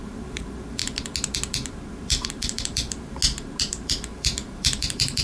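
Mechanical keyboard being typed on: Holy Panda tactile switches under MT3 keycaps on a brass-plated Tofu60, sharp key clacks. A couple of lone presses, then quick irregular runs of keystrokes from about a second in.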